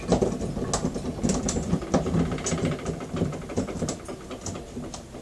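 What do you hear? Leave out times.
Model steam engine (Märklin 4097 engine unit) running on steam from a homemade boiler, driving a rope haulage winch: a rapid, irregular clatter of small metallic clicks and knocks.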